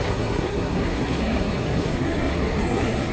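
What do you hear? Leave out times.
Steady industrial machinery drone: a continuous dense rumble and hiss with a few faint steady tones in it, holding at an even level without breaks or distinct events.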